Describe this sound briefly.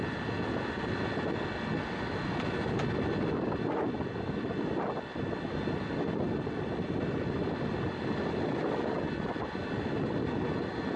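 Pier train running along its track.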